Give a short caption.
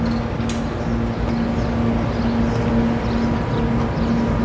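A steady low hum, like a running motor, with faint short high chirps scattered over it.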